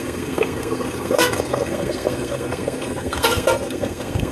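Water boiling in an idli steamer with its lid lifted off, a steady bubbling. Sharp metal clinks from the lid or steamer vessel come about one and a half seconds in and twice more a little past the middle.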